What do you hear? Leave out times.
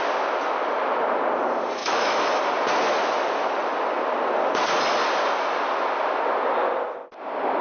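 Pistol shots fired one at a time, a Glock 17 9 mm and a Ruger Mark III .22, each shot ringing on in the echo of an indoor range.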